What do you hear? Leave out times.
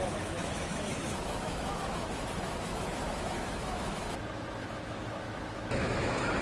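Outdoor street noise.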